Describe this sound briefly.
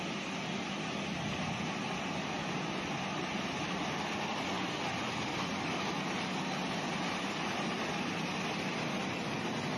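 Road traffic driving through standing floodwater: a steady hiss of tyres through water under the engines.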